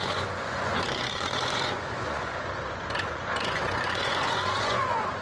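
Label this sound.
tractor engine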